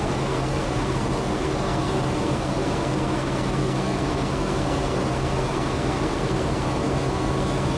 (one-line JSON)
{"title": "Central LA, Los Angeles, Kalifornien, USA - bus trip in LA", "date": "2014-01-20 12:05:00", "description": "bus trip from west hollywood down north la cienega blvd, a/c in bus", "latitude": "34.08", "longitude": "-118.38", "timezone": "America/Los_Angeles"}